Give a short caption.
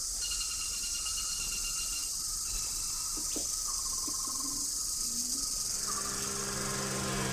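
Tropical forest ambience: a dense, steady chorus of insects with short repeated high calls.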